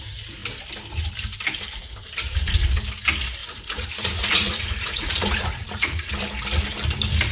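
Water pumped by a homemade PVC plunger hand pump splashing out of a garden hose back into a bucket of water, with irregular knocks of the plastic fittings.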